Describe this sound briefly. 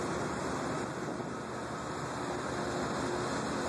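Amtrak P42 diesel locomotive, its V16 prime mover idling steadily.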